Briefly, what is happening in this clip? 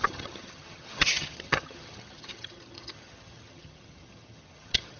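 Scattered sharp knocks and clacks of stone on stone, at irregular intervals, as a small sledgehammer strikes and breaks rocks and loose stones are handled.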